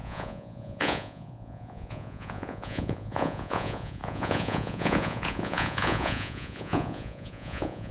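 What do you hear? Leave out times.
Scissors snipping through a large sheet of cartolina (coloured card paper): many short snips, with the stiff sheet rustling as it is handled and turned.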